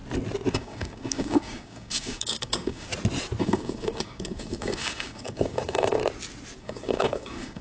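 Handling noise as a loudspeaker cabinet panel and its gasket are pushed into place over wood screws: scattered scraping, rustling and small clicks, with one sharper knock about seven seconds in.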